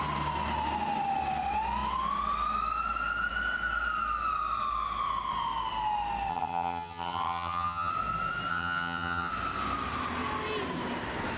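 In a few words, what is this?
fire truck siren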